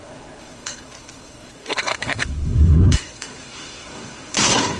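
Hard plastic action figures and toy parts clicking and clattering as they are handled and tossed onto a pile of toys: a single click, a cluster of clicks about two seconds in, and a louder clatter near the end.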